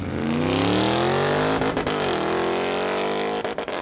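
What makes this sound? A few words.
car exhaust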